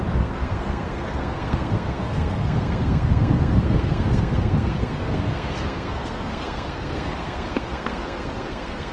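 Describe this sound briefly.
Outdoor wind buffeting the microphone in gusts that swell and fade.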